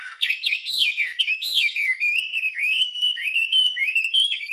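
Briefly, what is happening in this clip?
Chinese hwamei singing.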